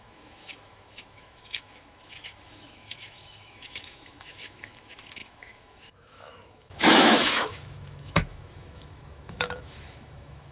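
Hook knife shaving thin curls from the inside of a wooden spoon bowl: a run of short, irregular scraping cuts. About two-thirds of the way in comes a loud, brief rush of noise, then a sharp knock, with another lighter knock near the end.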